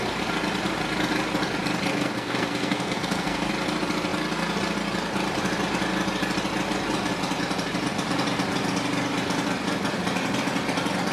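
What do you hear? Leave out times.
Predator 212 single-cylinder four-stroke engine fitted with a Mikuni carburetor and running on ethanol.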